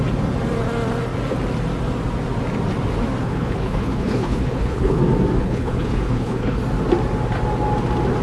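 A crowd of honeybees buzzing over the open frames of a hive: a steady, even hum with a faintly wavering pitch.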